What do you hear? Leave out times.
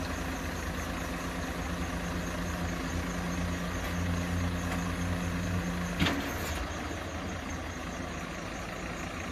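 Isuzu tilt-tray tow truck's diesel engine idling while its hydraulics work the winch and tilt tray, with a steady hum over the engine.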